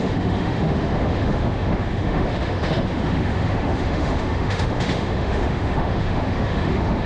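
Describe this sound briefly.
Passenger coach of the Aravali Express running at speed on the track: a steady low rumble of wheels on rails, with occasional clicks over the rail joints.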